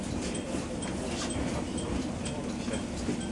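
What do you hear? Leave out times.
Train noise heard from inside a passenger carriage: wheels running on the rails with a rhythmic clatter.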